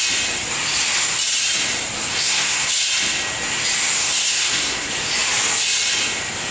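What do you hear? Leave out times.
Panel mesh welding line running.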